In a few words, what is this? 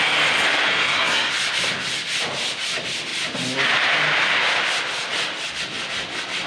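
scraping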